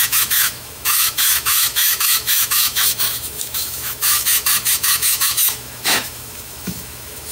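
Sanding block rubbed back and forth over the edge of a small balsa wood part, sanding its bottom edge level: quick strokes, about four to five a second, in three runs with short pauses between. A single sharp tap comes near the end.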